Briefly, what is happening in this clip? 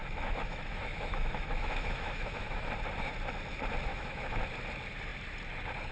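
Sea water rushing and splashing along the side of a prawn trawler under way, over a steady low hum.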